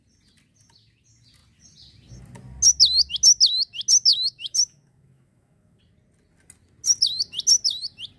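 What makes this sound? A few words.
cinereous tit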